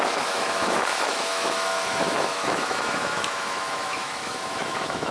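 A motor running steadily, a hum made of several steady tones, with some wind noise on the microphone.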